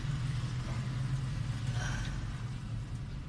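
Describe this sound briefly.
Light metallic clicks and scrapes from long-nose pliers working the wire float arm of a fuel gauge sending unit.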